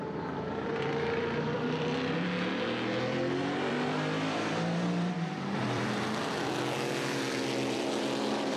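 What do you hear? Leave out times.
A 1977 Aston Martin V8 RHAM-1 race car's 5.3-litre 90° V8 with a very loud open exhaust, at racing speed. The pitch climbs and falls again and again through gear changes and throttle lifts.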